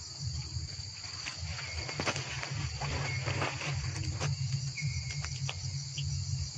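Steady high-pitched chorus of insects such as cicadas and crickets, faint, with scattered soft clicks from a young macaque chewing fruit close by.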